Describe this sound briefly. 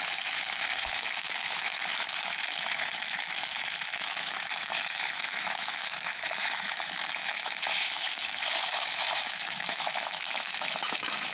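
Seasoned chicken pieces sizzling and crackling in hot oil in a Tierra Multi Flypan frying pan on a Trangia stove.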